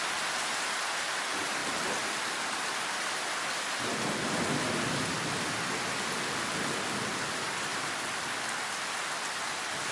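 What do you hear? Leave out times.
Loud tropical rain pouring steadily during a thunderstorm.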